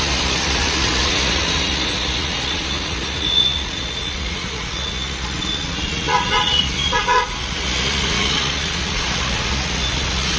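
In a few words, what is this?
traffic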